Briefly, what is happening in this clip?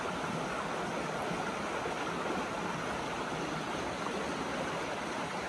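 Running stream.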